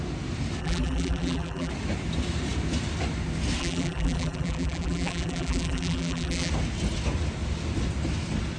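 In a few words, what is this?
freight train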